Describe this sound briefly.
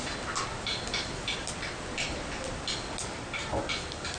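Metal knitting needles clicking and tapping against each other at an uneven pace as stitches are worked.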